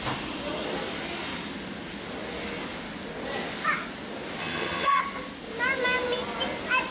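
A toddler squealing and babbling excitedly in short, high-pitched bursts over a steady hiss. The voice starts about three and a half seconds in, and the loudest squeal comes about a second after that.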